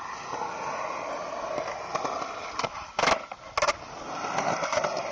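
Skateboard wheels rolling on concrete, a steady rumbling roll that starts just after the beginning. A little past halfway come two loud, sharp clacks of the board striking the concrete, about half a second apart, and then the rolling goes on.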